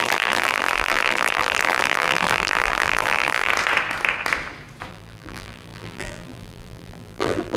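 Audience applauding, many hands clapping together, then fading out about four and a half seconds in.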